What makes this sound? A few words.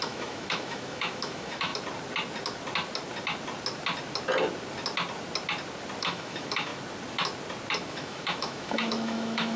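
wall clock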